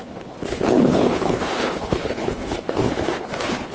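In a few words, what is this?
zipper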